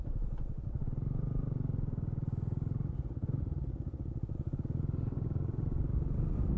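Motorcycle engine running steadily close to the microphone, with a fast even pulse low in pitch; it cuts in suddenly at the very start.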